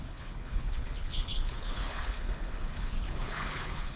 拉勞蘭部落 Lalaulan, Taimali Township - In aboriginal tribal streets
In aboriginal tribal streets, Traffic sound, Bird cry, Old man and footsteps